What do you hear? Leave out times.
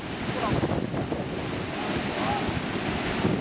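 Pacific Ocean surf breaking offshore and washing up a flat sandy beach in a steady, loud rush, with wind buffeting the microphone.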